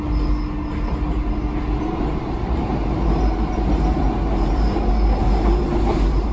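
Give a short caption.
Inside an MF77 metro car pulling away and running: a heavy steady rumble of wheels on rail.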